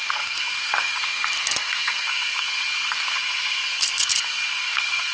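Small robot's drive motors and wheels working over painted paper: a faint steady high whine with a few short clicks and squeaks, a small cluster of them about four seconds in.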